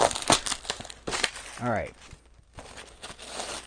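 A package box being torn open by hand, with packing material crinkling: a quick run of tearing and crackling for the first second and a half, then more rustling near the end.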